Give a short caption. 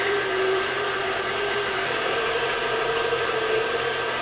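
Band saw running steadily and cutting through blocks of hardwood: a constant whir with a thin high whine over it.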